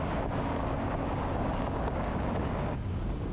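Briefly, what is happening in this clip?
Pickup truck.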